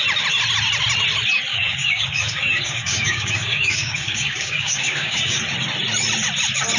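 A brood of green ringneck (rose-ringed) parakeet chicks, about two and a half weeks old, making rapid, repeated raspy squeaking begging calls, over a steady low hum.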